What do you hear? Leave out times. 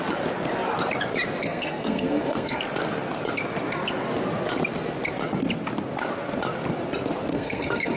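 Badminton rally: rackets striking the shuttlecock again and again, with short squeaks of players' shoes on the court.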